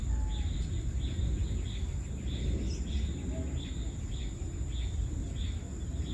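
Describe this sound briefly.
Open-air countryside ambience: a steady low rumble under insects chirping in a quick, even pulse.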